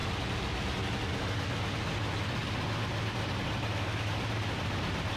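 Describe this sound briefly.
Supercharged nitro-burning drag-racing V8 idling steadily during a pit warm-up.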